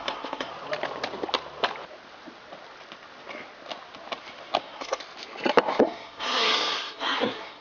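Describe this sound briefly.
Water splashing loudly in a swimming pool several times as people plunge or are pushed in.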